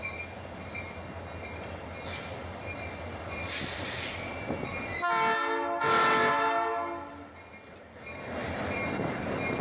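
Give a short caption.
Diesel locomotive FCCA 702 approaching slowly with a train of tank cars.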